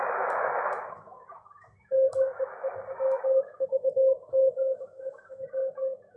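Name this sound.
radio receiver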